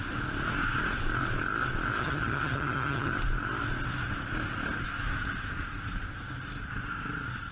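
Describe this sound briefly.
Yamaha WR dirt bike engine running as the bike is ridden over a bumpy dirt track, its loudness rising and falling, with clatter and knocks from the rough surface.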